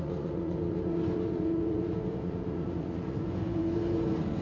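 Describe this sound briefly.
Fishing boat's engine and deck machinery running with a steady drone and humming tones.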